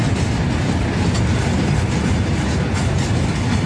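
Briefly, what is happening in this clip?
Empty cement-clinker freight wagons rolling slowly past on the rails: a steady rumble with high-pitched wheel squeals that come and go several times.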